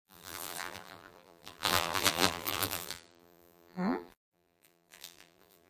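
Snack packaging being handled: rustling, then a louder burst of rapid crackly crinkling. A short sound rising quickly in pitch follows about three and a half seconds in, then a few faint clicks.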